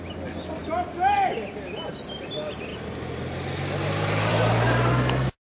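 Motorcycle engine running and growing louder as the bike approaches, with spectators' voices and a loud call about a second in. The sound cuts off abruptly near the end.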